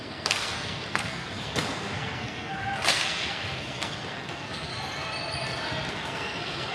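Ball hockey sticks and ball clacking on the sport-court floor during play: four sharp knocks over a few seconds, the loudest about three seconds in, over steady background noise in the hall.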